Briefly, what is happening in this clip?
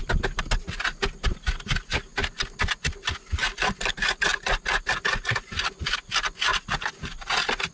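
A hoe's metal blade chopping and scraping into a packed clay earth wall in rapid strokes, loose soil crumbling and pattering down.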